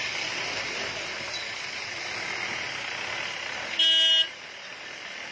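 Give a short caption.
A steady rushing noise of rock and soil sliding down a landslide slope.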